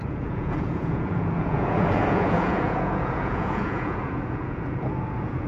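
Road noise of a vehicle driving at speed, a steady engine and tyre sound that swells about two seconds in as an oncoming lorry passes, then eases.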